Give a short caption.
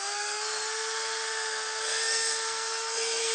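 Electric angle grinder with a thin cut-off disc.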